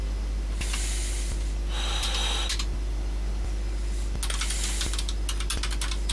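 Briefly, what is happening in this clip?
Computer keyboard typing in bursts of quick keystrokes.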